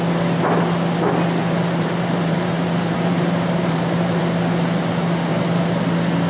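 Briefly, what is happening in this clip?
Steady low hum with an even, fan-like hiss from induction heating equipment running.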